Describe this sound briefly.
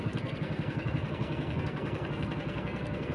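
Small engine of a motorised outrigger boat running steadily.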